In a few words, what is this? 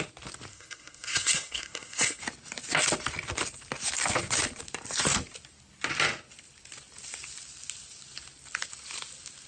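slime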